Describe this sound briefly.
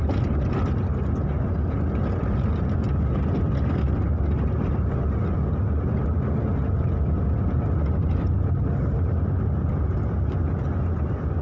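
Car driving on a dirt road, heard from inside the cabin: a steady low engine and road rumble.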